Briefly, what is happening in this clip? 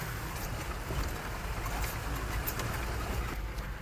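Off-road vehicle's engine running as it crawls over a rough, rocky gravel track, heard from inside the cab as a steady low rumble. Scattered knocks and rattles come from the body jolting over stones.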